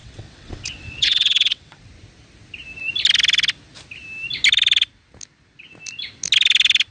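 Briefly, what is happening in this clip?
Female prenjak (tailorbird) calling over and over.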